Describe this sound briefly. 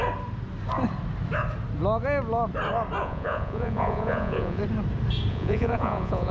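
A dog barking and yipping again and again in short, high, rising-and-falling calls, with voices around it.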